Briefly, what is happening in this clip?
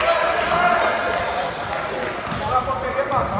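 Basketball being dribbled on a hardwood gym floor amid players' and spectators' voices echoing in the hall.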